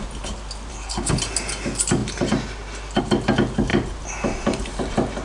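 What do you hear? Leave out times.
Metal clinks, knocks and scraping as a worn front brake pad is worked loose and slid out of an MGB's disc brake caliper.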